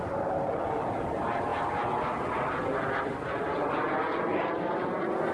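Engine of an aerobatic display airplane flying overhead: a continuous drone that grows a little louder about half a second in.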